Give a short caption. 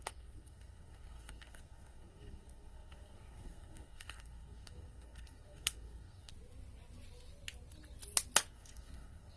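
Paperboard pencil box being cut open with a utility knife and its flaps pried apart.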